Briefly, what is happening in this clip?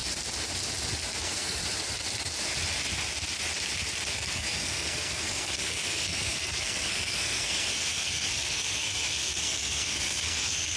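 Heavy rain pouring onto a wet street as a steady hiss.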